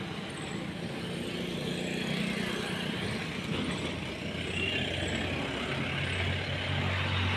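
Motor vehicle travelling along a road: steady engine and road noise with wind, the low engine sound growing louder near the end.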